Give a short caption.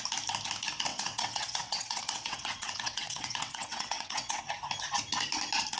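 Eggs and sugar being beaten by hand with a metal spoon in a bowl: fast, even clicking of the spoon against the bowl.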